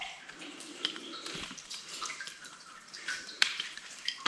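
Water dripping into standing floodwater in a mine tunnel: scattered faint drips and plinks at uneven intervals over a low trickle.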